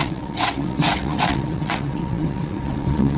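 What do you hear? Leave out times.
Inside a moving passenger train carriage.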